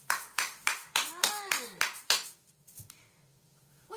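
Hand claps, about three a second for two and a half seconds, then stopping. A voice glides up and down in pitch over them in the middle.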